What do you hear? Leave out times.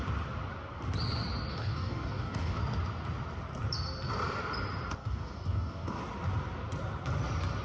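Basketball dribbled and bounced on a gym floor during one-on-one play, with repeated ball impacts and short high squeaks of sneakers on the court.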